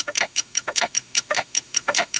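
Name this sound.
ticking clock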